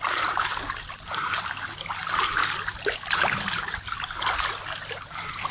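Pool water sloshing and splashing as arms are swept rapidly back and forth through it: a continual, irregular run of small splashes.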